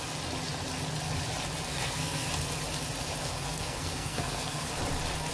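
Spice masala paste frying in hot oil in a pan, a steady sizzle, as a silicone spatula stirs it.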